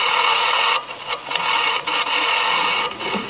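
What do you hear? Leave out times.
Needle file rasping back and forth in a slot cut through a small steel plate held in a bench vise, stroke after stroke with short breaks between them.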